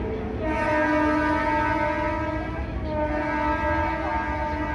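Train horn sounding in long steady blasts over the low rumble of the moving train, breaking off briefly just under a second in and again about three seconds in.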